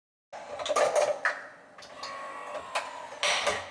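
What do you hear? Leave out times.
Clacks and clicks of a ceramic mug and a De'Longhi coffee machine being handled on a kitchen counter.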